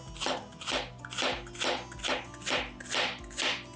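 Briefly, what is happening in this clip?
Chef's knife slicing bitter melon into rings on a cutting board.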